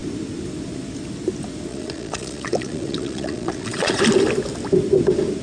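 Fishing tackle handled in a kayak: a low, steady rumble, then a cluster of sharp knocks and rattles about three and a half seconds in as a fishing rod is lifted and its line pulled in by hand, with one more knock near the end.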